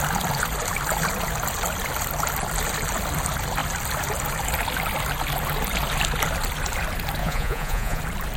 takasaki, kaminakai, rice field
watering of a rice field in the early morning. the water flows from a small channel that runs aside to the street into the field
international ciy scapes - topographic field recordings
22 July